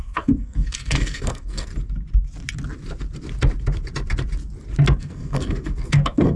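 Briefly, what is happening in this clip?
Close handling noise of a small rubber overflow hose being worked onto the metal overflow nipple of a radiator filler neck, by hand and with needle-nose pliers. Irregular clicks, scrapes and rustling come in spells, with a couple of brief lulls.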